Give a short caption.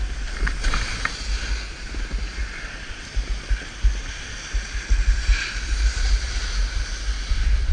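Wind buffeting the microphone of a helmet-mounted GoPro as a low, gusting rumble.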